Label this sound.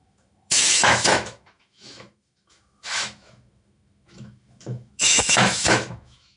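nail gun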